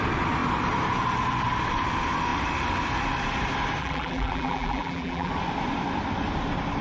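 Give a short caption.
Steady wind and road noise from riding an e-bike, the Lectric XP, with a tone that drifts slowly up and down in pitch.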